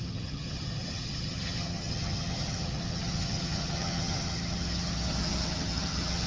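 Ford Explorer SUV driving through shallow river water: its engine running steadily while water washes and splashes around the wheels, slowly growing louder as it approaches.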